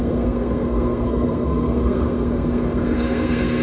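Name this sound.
hum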